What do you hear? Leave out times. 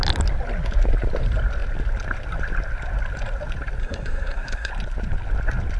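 Muffled underwater water noise picked up through a submerged action camera's housing.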